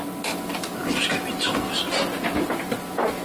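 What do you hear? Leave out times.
Handling noise: irregular clicks, taps and short scrapes of small plastic spider pots being picked up, turned and set down.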